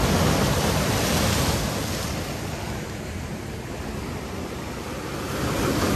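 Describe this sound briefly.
Sea surf breaking and washing in among boulders on a rocky shore.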